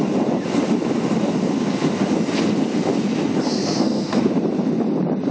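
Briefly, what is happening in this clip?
Steady rushing noise of wind on the microphone and car tyres rolling over a packed-snow road, from a camera held out of the window of a moving car, with a few sharp clicks.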